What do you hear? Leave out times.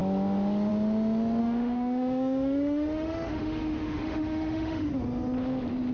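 Suzuki GSX-R600 inline-four engine running steadily at cruising speed under wind noise.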